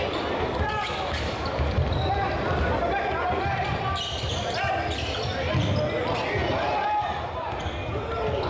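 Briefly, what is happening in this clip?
Basketball game sounds in a large echoing gym: a basketball bouncing on the hardwood floor.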